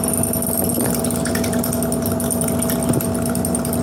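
Small metal whisk stirring quickly in a glass mason jar, a fast run of light clinks and ticks against the glass as sugar is stirred into hot water to dissolve.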